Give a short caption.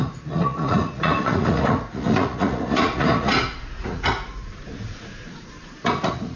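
Irregular metallic clicking and clunking as a radiator assembly key is turned inside cast iron radiator sections, tightening the connecting nipples to draw the sections together.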